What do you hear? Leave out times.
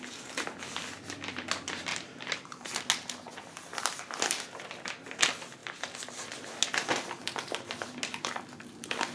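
Paper crinkling and rustling in a dense run of sharp crackles as a tightly packed paper mailing envelope is worked open by hand.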